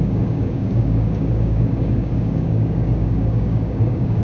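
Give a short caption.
Steady low drone of running machinery: a constant rumble with a few held low tones, unchanging throughout.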